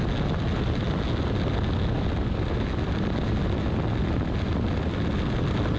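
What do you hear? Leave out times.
Kawasaki 1400 Concours's inline-four engine running steadily at cruising speed, with wind rushing over the microphone.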